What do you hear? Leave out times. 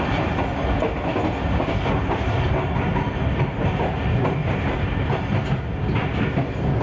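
PHA-20 diesel-electric locomotive under way, heard from inside the cab: a loud, steady running noise of engine and wheels, with the clickety-clack of wheels over the rail joints.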